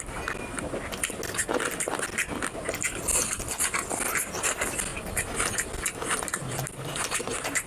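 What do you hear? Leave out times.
Close-miked eating of rice and chicken curry by hand: a steady run of wet chewing and lip-smacking, with dense short mouth clicks.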